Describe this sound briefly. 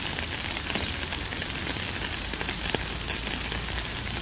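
Steady rain falling on puddles and wet ground: an even hiss with occasional louder individual drips.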